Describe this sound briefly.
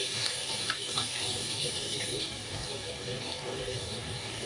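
Margarine sizzling and crackling as it melts in a hot oiled wok, with a utensil clicking and scraping against the pan as it pushes the margarine around.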